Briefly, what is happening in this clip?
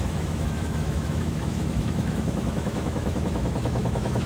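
Consul 13 kg top-load washing machine (CWE13AB) in its spin cycle: the basket spinning fast with a steady motor hum and a constant rushing noise.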